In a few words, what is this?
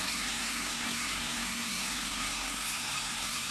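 impact driver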